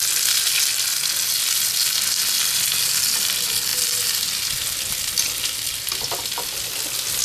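Hot oil sizzling and crackling steadily in a skillet as an egg-coated eggplant omelette fries.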